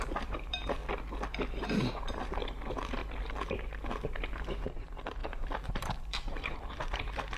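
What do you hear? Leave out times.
Close-miked chewing of boiled dumplings: wet, smacking mouth sounds and soft bites, with chopsticks clicking now and then. A steady low hum runs underneath.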